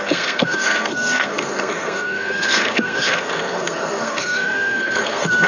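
Wet-and-dry upholstery extraction vacuum running quietly, with a steady high whine that wavers briefly in pitch a few times as its clear nozzle is drawn over a carpeted car floor mat. Light scraping clicks come from the nozzle on the carpet.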